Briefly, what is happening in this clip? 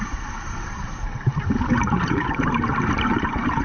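A scuba diver breathing through a regulator, heard underwater through the camera's waterproof housing. Exhaled bubbles rumble and gurgle, alternating with hissing inhalations, three slow breaths in all.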